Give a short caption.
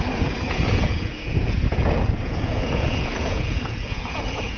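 Electric mountain bike ridden over a bumpy dirt trail.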